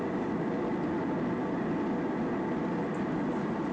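Steady cabin noise of an Airbus A320-family jet airliner in flight: an even rumble and rush of the engines and the airflow over the fuselage, heard from inside the cabin at a window seat.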